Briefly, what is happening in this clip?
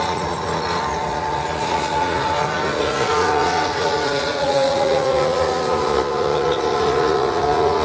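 Radio-controlled model airplanes flying overhead: the steady whine of their motors and propellers, several tones at once that drift slowly in pitch, over a low rumble.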